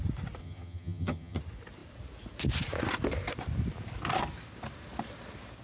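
Plastic lower steering-column trim on a Honda Odyssey being worked loose by hand: a scattering of sharp clicks and knocks as the cover's clips release, with the loudest snap about four seconds in.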